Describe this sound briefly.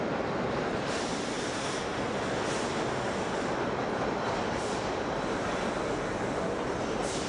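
Vintage 1930s R1-R9 subway cars running along the platform: a steady loud rumble of steel wheels on rail.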